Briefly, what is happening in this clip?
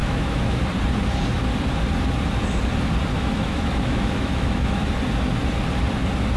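Steady rush of air drawn through a ceiling return-air grille and 5-inch filter with the HVAC blower running, with a faint steady hum beneath it. The return is running quietly after the filter grille was replaced, measuring about 49 to 51 dB at the grille.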